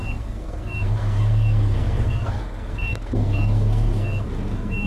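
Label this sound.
backup alarm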